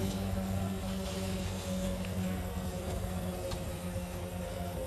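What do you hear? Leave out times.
A steady low droning hum with a few faint clicks.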